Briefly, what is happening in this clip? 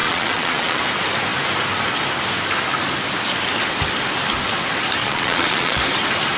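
A steady rushing noise like wind or running water.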